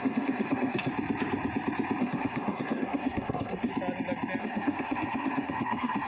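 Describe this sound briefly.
Engine-driven drum concrete mixer running steadily, the engine beating with a fast, even pulse as the drum turns.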